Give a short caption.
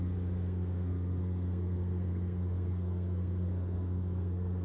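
Turboprop airliner's engines and propellers droning steadily in flight, heard from inside the cabin.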